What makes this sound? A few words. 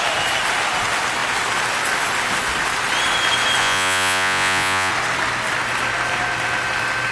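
audience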